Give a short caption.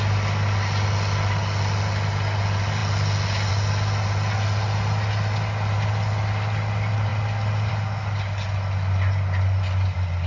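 Case IH 9130 four-wheel-drive tractor's diesel engine running with a steady low drone while pulling a tillage implement across the field.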